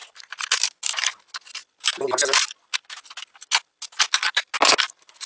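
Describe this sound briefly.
Rapid small clicks and ticks of screws being undone on the plastic underside of a Lenovo G570 laptop.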